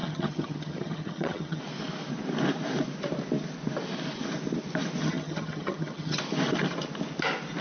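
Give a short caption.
Pliers working a brass hose connector loose on a tap box: metal scraping and handling noise.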